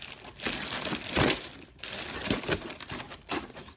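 Clear plastic parts bag from a model kit crinkling as it is handled over a cardboard box, in a series of rustles, the loudest about one and a half seconds in.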